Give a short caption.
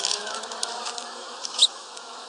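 Greenfinches feeding at a seed feeder: irregular sharp clicks and taps of beaks working at seeds, with faint bird calls.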